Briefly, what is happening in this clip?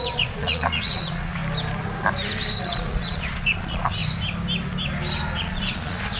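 Flock of helmeted guineafowl calling, with quick runs of short, high, harsh notes.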